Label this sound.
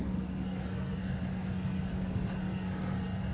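engine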